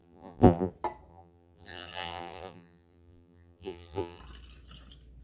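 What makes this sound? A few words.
pouring liquid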